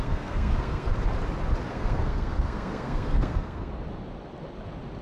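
Sea surf: waves washing in as a steady rushing noise, with wind buffeting the microphone in low rumbling gusts that ease off a little past halfway.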